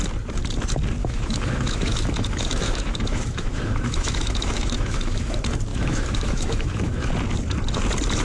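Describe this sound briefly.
Mountain bike running fast down a rough, rocky dirt trail: a steady clatter of the bike over roots and stones with many small knocks and rattles, under a low rumble of wind on the camera microphone.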